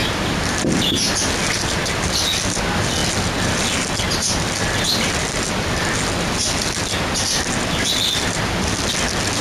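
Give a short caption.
Hands kneading raw beef mince with chopped onion, coriander and green chillies in a glass bowl: soft, wet squelching and patting in irregular bursts.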